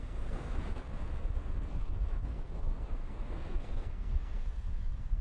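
Wind buffeting the microphone on deck of a sailing yacht: a loud, fluctuating low rumble under a rushing hiss of wind that eases somewhat about three and a half seconds in.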